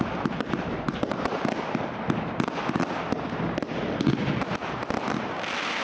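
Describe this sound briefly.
Fireworks display firing continuously: rapid pops, bangs and crackling from aerial shells, comets and ground fountains.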